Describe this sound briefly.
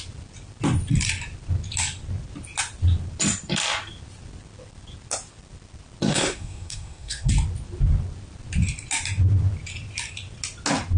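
K'nex plastic rods and connectors clicking and snapping together as they are fitted by hand: a scattering of sharp, irregular clicks with soft handling knocks between them.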